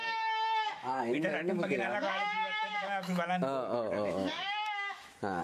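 Goat bleating three times: long, wavering, high-pitched calls about a second apart.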